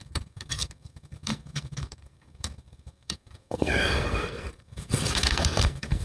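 Clutch plates of a 2012 Kawasaki Ninja 650 being worked out of the clutch basket by hand, giving scattered small metallic clicks and scrapes. A busier stretch of scraping runs from about four to six seconds in.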